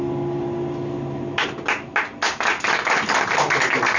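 The last acoustic guitar chord rings and fades, then a small audience starts clapping about one and a half seconds in: a few separate claps at first, quickly filling into steady applause.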